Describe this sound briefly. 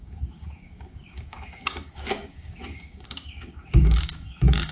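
Hand ratchet clicking in bursts while bolts on the engine's thermostat housing are tightened.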